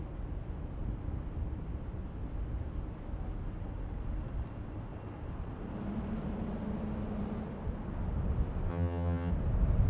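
Boat engine running with a steady drone, growing louder over the last few seconds.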